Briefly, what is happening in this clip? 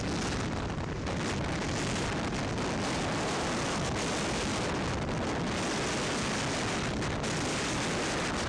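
Strong wind buffeting a phone's microphone: a loud, steady rush of noise that covers everything else.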